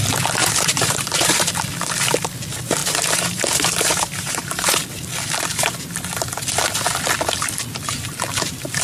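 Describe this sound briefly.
Wet sand-cement clumps squeezed and crumbled by hand in a plastic tub of water: a steady stream of gritty crackles mixed with water sloshing and splashing.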